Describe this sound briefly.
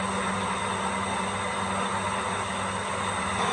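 Electric motor of a mini flour mill running steadily while its grinding head mills grain into powder: a continuous hum under the noise of grinding.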